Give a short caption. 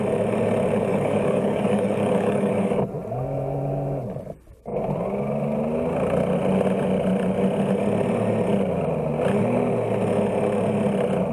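Motor sound of a radio-controlled model push tug, its pitch rising and falling over and over as the throttle is worked.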